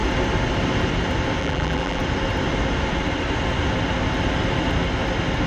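Twin Turbomeca Marboré turbojets of a Fouga Magister jet trainer in flight, heard from inside the cockpit: a steady, loud rush of engine and airflow noise with a few faint steady whining tones over it.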